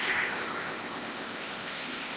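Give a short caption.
Waterfall water splashing onto rock and into a pool, a steady rush.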